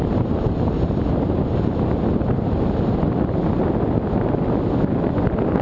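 Steady rushing airflow buffeting the microphone of the camera riding on a Bixler foam RC plane in flight.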